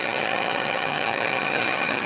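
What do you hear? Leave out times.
Old belt-driven clog-copying machine (klompenmachine) running steadily, its rotating cutter carving a wooden clog from a pattern clog, with a steady high whine over machinery clatter.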